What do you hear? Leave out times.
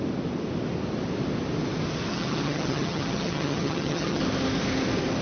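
Ocean surf: a steady wash of breaking waves.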